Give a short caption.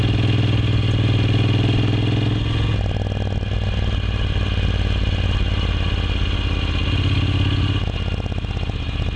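Honda NC750X's parallel-twin engine running as the motorcycle rides through loose sand, the engine note rising and falling several times.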